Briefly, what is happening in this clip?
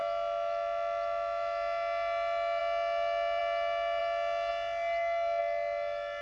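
Civil-defence siren sounding one continuous steady tone that does not rise or fall in pitch. It is the signal to stand for a period of silence in tribute.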